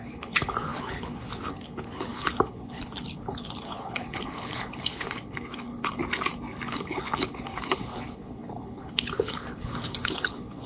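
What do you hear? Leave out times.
Close-up chewing and crunching as a person eats toast and pasta straight off the plate with the mouth: irregular crunches, bites and mouth sounds.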